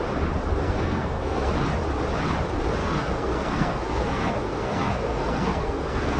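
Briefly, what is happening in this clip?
Burning fire poi whooshing as they are swung in circles: a steady rushing noise with faint swishes recurring in a loose rhythm.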